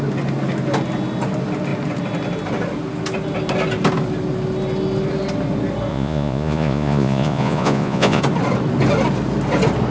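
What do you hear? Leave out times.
SOR NB 12 City city bus driving, its engine running steadily, heard from inside the driver's cab with scattered clicks and rattles from the cabin.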